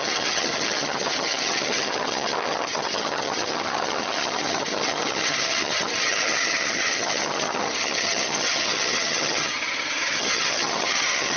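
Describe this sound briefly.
Wind rushing over the microphone of a camera on a moving BMW GS adventure motorcycle, with its parallel-twin engine running under the wind noise.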